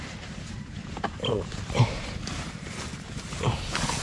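Dry grass and leaves rustling as a small wire-mesh trap is handled and pulled out of the undergrowth, with a few short, sudden noises about one and two seconds in.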